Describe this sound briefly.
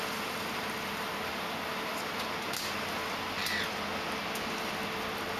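Steady noise of a boat's engine running, mixed with wind and water.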